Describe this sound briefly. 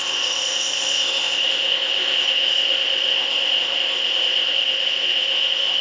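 Table saw switched on.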